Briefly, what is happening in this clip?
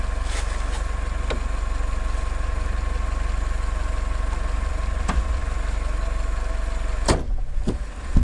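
A car engine idling steadily under its open hood during a dead-battery jump-start.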